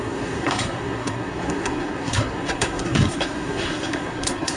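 Opened Hewlett-Packard bench multimeter being switched on and handled: a few scattered sharp clicks and knocks, the loudest about three seconds in, over a steady low hum.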